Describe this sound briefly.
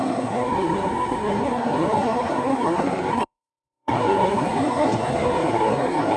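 Train led by a DD51 diesel locomotive crossing a steel truss bridge: a steady rumble that grows a little louder as it passes.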